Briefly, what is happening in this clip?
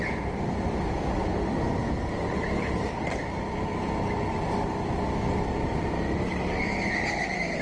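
Go-kart engine running hard.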